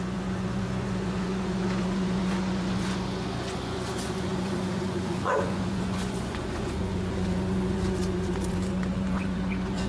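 A dog barks once, briefly, about halfway through, over a steady low hum.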